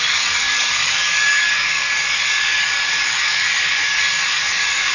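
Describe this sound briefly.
Hair dryer blowing steadily.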